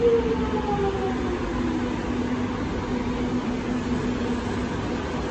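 Metro X'Trapolis electric train pulling into an underground station platform and slowing, its motor whine falling in pitch over the first second and a half, over a steady hum and the rumble of the train.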